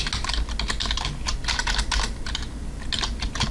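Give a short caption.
Typing on a computer keyboard: a run of irregular keystroke clicks with short pauses between bursts, over a steady low hum.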